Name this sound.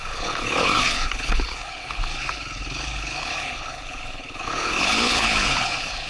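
dirt bike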